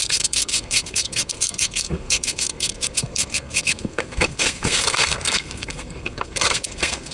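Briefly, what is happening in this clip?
Kitchen food-preparation sounds: a rapid, irregular run of short clicks and scrapes of utensils and vegetables being handled on the counter.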